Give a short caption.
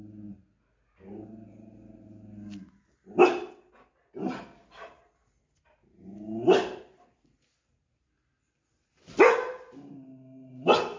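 Golden retriever growling low and barking at her own reflection in a window pane: drawn-out growls alternate with about eight short, sharp barks, several in quick pairs.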